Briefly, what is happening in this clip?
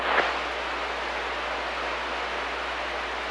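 CB radio receiver static with the squelch open.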